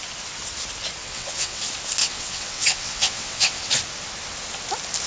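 Miniature pinscher digging at a rat hole: irregular scratching and scrabbling of paws in soil and dry leaves, with a cluster of louder scrapes in the middle.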